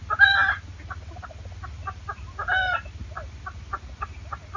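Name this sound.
chicken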